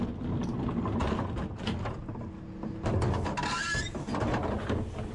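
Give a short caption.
Rear-loader garbage truck at work: its engine and hydraulic packer run.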